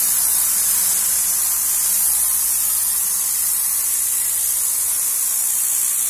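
Tornador air-pulse cleaning gun blasting high-pressure compressed air and cleaning solution into a car's fabric headliner: a steady, loud hiss, with a low hum underneath.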